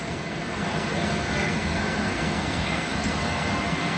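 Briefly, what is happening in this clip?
Steady low rumble of city street noise, traffic and crowd.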